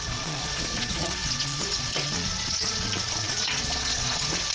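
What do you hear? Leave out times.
Pieces of lambuka (mahi-mahi) frying in hot oil in an iron pan over a wood fire, a steady sizzle throughout. A few sharp crackles cut through it.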